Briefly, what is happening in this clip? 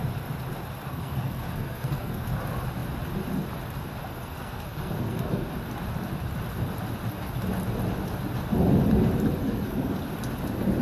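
Thunder rumbling over steady rain during a summer thunderstorm shower.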